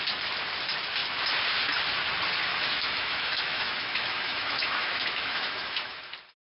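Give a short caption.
Steady rain falling and splashing on paving stones, with sharper individual drop hits standing out.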